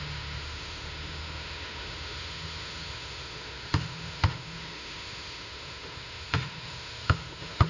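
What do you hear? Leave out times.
A football knocking sharply against tiled paving and the player's body during freestyle neck-roll practice.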